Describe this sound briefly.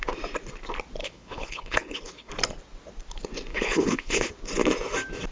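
Close-miked chewing of spicy tteokbokki rice cakes: a steady run of wet mouth clicks and smacks.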